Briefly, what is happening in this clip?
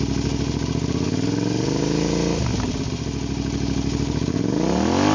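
2003 Suzuki SV650's 645 cc V-twin running through a Delkevic carbon-fibre slip-on silencer, idling.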